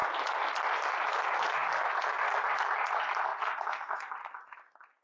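Audience applauding, many hands clapping together, fading away near the end.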